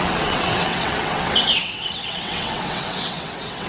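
Go-karts driving around an indoor track, their motors running steadily as they pass. A brief high squeal about one and a half seconds in.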